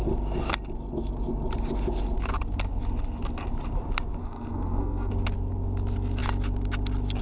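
Dodge Neon SRT-4's turbocharged four-cylinder with side-exit exhaust droning steadily under way, heard from inside the cabin. Many sharp clicks and scrapes of the camera being handled sound over it.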